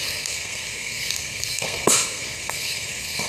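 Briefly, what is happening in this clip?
Dry bamboo and brush burning in a campfire, crackling with irregular sharp pops as heated bamboo segments burst.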